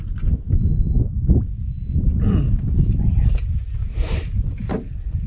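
A crappie being landed from a small boat: a brief splash as the fish is lifted clear of the water near the end, over a steady low rumble of wind and water on the microphone.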